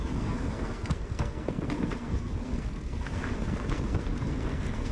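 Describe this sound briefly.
Mountain bike riding down a dirt trail: a loud, rushing noise of the ride with scattered sharp clicks and rattles from the bike over the terrain.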